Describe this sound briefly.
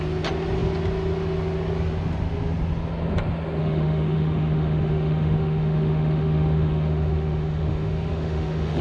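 Cat 304 mini excavator's diesel engine running steadily under hydraulic load while it digs a trench, with occasional sharp scrapes and knocks from the steel bucket in soil and stones.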